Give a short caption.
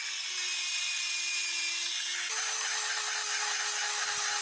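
Handheld rotary tool grinding out the wastegate port of a TD04 turbo's cast-iron turbine housing, enlarging the hole to reduce boost creep.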